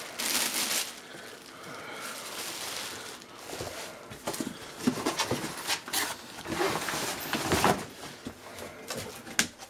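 Cardboard and packing material rustling and scraping as an inline duct fan is pulled out of its shipping box. There are a few sharp knocks near the end as it is set down.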